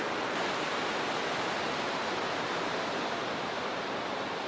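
Fast, rocky mountain river rushing as a steady, unbroken wash of whitewater.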